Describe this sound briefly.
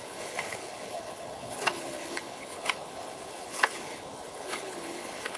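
Scattered light clicks and a few short creaks from a homemade wooden bow saw as its paracord tension is being adjusted tighter.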